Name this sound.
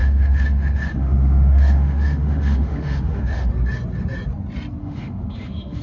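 hand file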